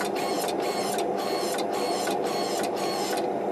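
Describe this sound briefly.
Electric log-splitter forge press running as its hydraulic ram squeezes a glowing Damascus steel billet flat.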